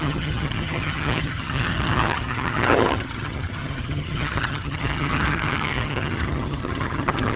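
Mountain bike rolling fast down a packed-dirt trail: wind buffeting the microphone over a steady low rumble of knobby tyres on dirt and loose gravel, with scattered clicks and rattles.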